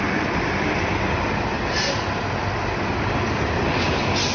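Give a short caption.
City transit bus pulling away and driving off amid street traffic.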